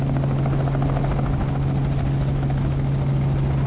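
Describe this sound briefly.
Helicopter engine and rotor running steadily.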